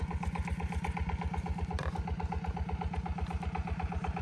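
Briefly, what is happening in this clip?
An engine running steadily with a rapid, even pulse.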